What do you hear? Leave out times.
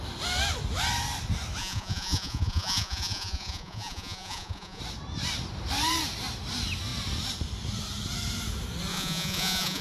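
FPV racing quadcopter's brushless motors and propellers whining, the pitch swooping up and back down again and again as the throttle is punched and released, over a low rumble of wind on the microphone.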